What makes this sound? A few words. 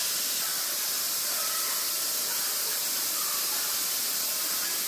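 cutting torch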